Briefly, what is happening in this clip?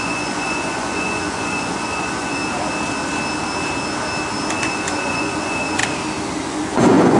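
A Datien CT-300E guillotine paper cutter hums steadily with a faint high whine.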